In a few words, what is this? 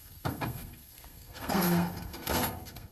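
knocking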